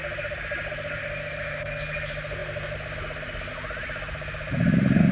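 Jungle ambience: a steady, pulsing insect-like buzz with scattered short, high bird chirps. About four and a half seconds in come two loud, low animal growls.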